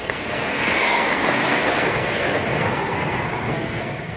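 A formation of BAE Hawk T1 jets flying past overhead: jet engine noise that swells to its loudest in the middle, then fades, with a high whine that falls slightly in pitch as they pass.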